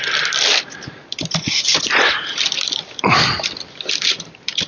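Foam packing end caps rubbing and crunching against a cardboard shipping box as an oscilloscope is lifted out of it: irregular scraping bursts, the biggest a little over three seconds in.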